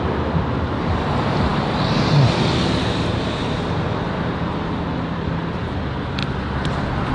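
Road traffic on a busy city street: a steady wash of passing cars, with one car going by louder about two seconds in.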